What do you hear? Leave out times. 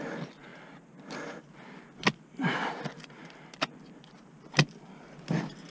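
Ice axes and crampons striking snowy ice in sharp, scattered hits while a lead ice climber moves up, with climbing hardware such as carabiners jangling on the harness.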